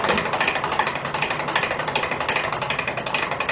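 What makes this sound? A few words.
lowering device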